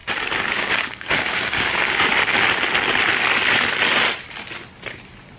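Clear plastic packaging bag crinkling and rustling as it is opened and pulled off a massage brush, for about four seconds, dying away about four seconds in.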